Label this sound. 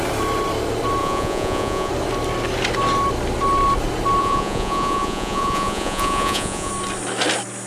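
truck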